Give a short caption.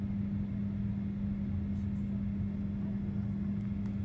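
Cabin noise inside a Boeing 737-800 taxiing on its CFM56-7B engines at low power: a steady drone with a strong low hum.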